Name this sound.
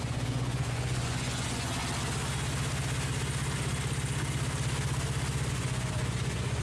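boat engine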